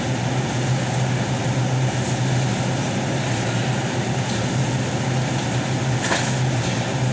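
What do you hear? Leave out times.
Steady low hum and constant background noise of a supermarket interior, the kind of drone that ventilation and refrigeration give, unchanging throughout.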